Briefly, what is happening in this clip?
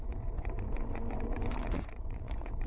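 Kaabo Wolf King GT electric scooter under way: steady wind and road noise, with a motor whine that rises in pitch as it speeds up, drops away and comes back several times. Frequent short rattles and knocks from bumps in the road.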